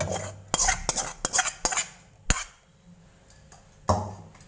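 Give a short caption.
A metal spoon scraping and clinking against a kadai and a steel jar as cooked fenugreek leaves and green chillies are scraped into a mixer-grinder jar.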